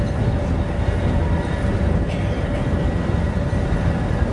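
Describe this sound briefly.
Sóller electric tram running along its track, heard from on board.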